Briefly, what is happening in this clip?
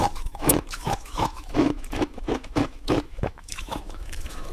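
Crunching and chewing of crushed ice slush with pomegranate seeds, with a metal spoon scraping through the ice in a glass bowl. A dense, continuous run of crisp crunches.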